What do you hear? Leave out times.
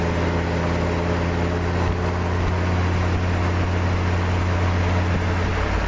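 A 1999 GMC 3500 6.5 turbo diesel pickup driving at speed, heard from beneath the truck: steady rushing tyre and wind noise over a low drone from the engine and drivetrain.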